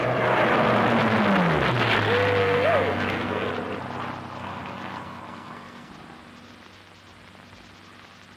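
A Spitfire's engine on an old film soundtrack played over a loudspeaker: the fighter sweeps past, swelling loud with its pitch dropping as it goes by, then fades into the distance.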